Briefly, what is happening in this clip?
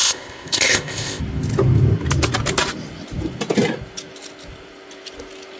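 Flashforge Adventurer 5M Pro core-XY 3D printer running mid-print.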